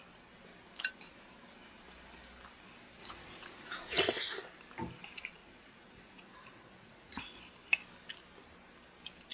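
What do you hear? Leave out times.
Close-up eating sounds: chewing mouthfuls of chicken soup.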